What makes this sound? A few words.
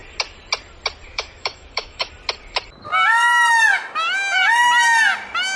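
squirrel, peacock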